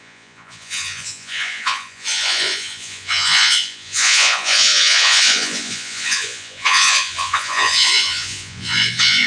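Ceramic tile pieces clinking and a trowel scraping mortar on a tile, in irregular bursts of up to about a second, with a few sharp knocks.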